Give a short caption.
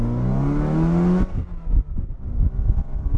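A Saturn Sky's 2.4-litre Ecotec four-cylinder engine accelerating hard at full throttle.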